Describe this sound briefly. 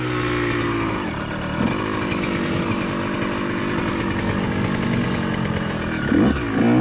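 Yamaha YZ125X two-stroke dirt bike engine being ridden hard, its revs rising and falling over and over.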